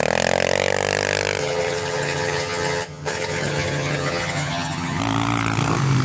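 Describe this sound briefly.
ATV (quad bike) engines revving on a sand dune, their pitch rising and falling again and again with the throttle, over a steadier low engine drone.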